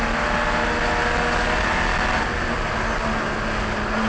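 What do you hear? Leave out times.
A Spec E30 BMW race car's straight-six engine running hard at racing speed, heard from inside the cabin. Its pitch climbs and falls with gear changes and corners, over loud road and wind noise.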